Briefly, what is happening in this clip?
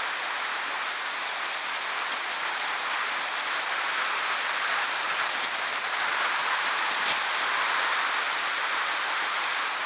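Steady rushing noise of a bicycle ride heard from a camera on the bike: wind and tyre noise on a paved path, with scattered sharp clicks and ticks.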